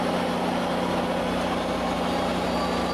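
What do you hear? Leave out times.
Diesel locomotive of a Metrolink commuter train idling at a standstill, a steady low hum.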